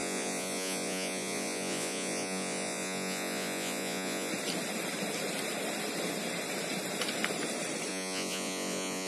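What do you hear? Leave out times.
Steady rush of flowing river water, an even hiss with no other distinct sounds.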